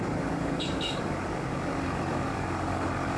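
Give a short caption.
Engine and road noise of a vehicle being driven at night, running steadily and easing up and down a little with speed.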